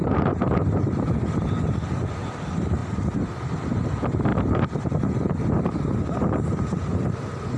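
Wind buffeting the microphone: a loud, uneven rumble with a faint steady high hum underneath. A few short clicks come about four and a half seconds in.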